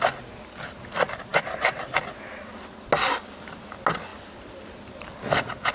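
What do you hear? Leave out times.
Kitchen knife chopping onion, chilli and coriander together on a wooden cutting board.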